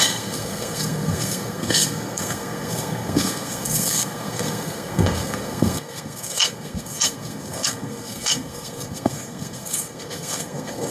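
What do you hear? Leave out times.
Silicone spatula stirring dry flour in a stainless steel bowl: faint scraping and rustling.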